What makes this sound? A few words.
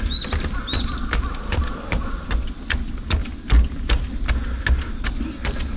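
footsteps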